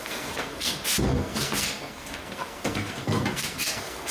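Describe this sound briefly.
Shoe cabinet doors being handled and swung open.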